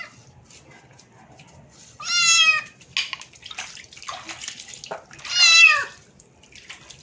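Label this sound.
kitten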